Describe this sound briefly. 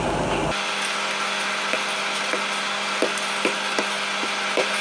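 Wooden rolling pin rolling out a stiff dough on a granite countertop, its handles and barrel giving about a dozen sharp, irregular wooden clicks.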